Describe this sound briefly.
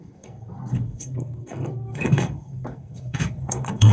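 Irregular clicks and knocks as a hand handles a round metal door lock and the plywood wall around it.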